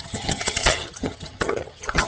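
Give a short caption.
English bulldog crunching and chewing a raw carrot right up against a microphone: a dense, irregular run of crisp crunches and mouth clicks.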